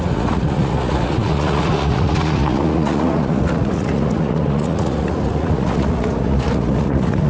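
GMC fire truck's engine idling with a steady low hum, with wind buffeting the microphone.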